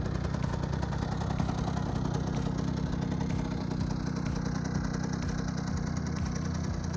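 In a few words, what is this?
moped engine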